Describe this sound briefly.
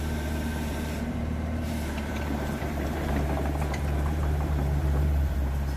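Komatsu mini excavator's diesel engine running steadily as the machine moves on its tracks.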